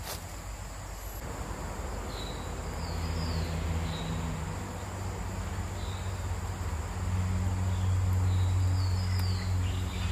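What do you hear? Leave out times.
Outdoor ambience of birds chirping and insects, over a low steady hum that swells and fades.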